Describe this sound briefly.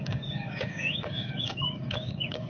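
Chickens clucking amid many short, high chirping calls.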